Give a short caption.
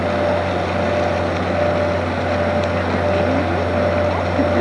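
Lake freighter's engines running as it moves slowly along the river: a steady low drone with a broad rushing noise over it, unchanging throughout.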